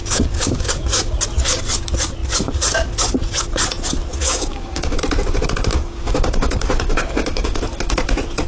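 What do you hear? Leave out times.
A large kitchen knife striking rapidly into a hand-held green papaya, shredding it for papaya salad: a dense run of crisp taps with a few short pauses.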